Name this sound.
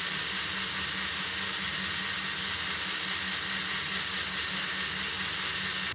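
drill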